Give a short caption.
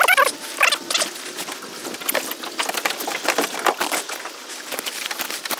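Many light clicks and scratches as live edible crabs are picked out of a nylon gill net on wooden dock planks: shells and legs clicking and the mesh rustling.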